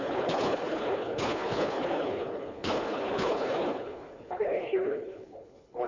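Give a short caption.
Handguns fired by several shooters at once on an indoor range.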